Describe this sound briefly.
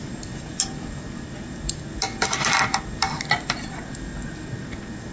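Metal chopsticks clicking and clinking against an open tuna can.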